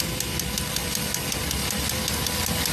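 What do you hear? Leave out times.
Toy train made from drink cans, driven by a small DC motor, rolling along on can-lid wheels.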